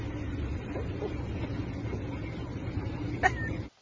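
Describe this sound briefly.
A dog gives a short bark or yip.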